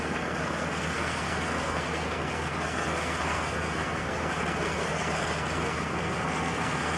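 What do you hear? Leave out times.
Radial engines of two Boeing Stearman biplanes idling steadily on the ground, propellers turning.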